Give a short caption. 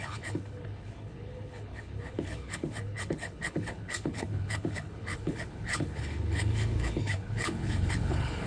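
Knife cutting a large pangas fish into steaks on a concrete floor: irregular scraping and knocks as the blade works through flesh and bone.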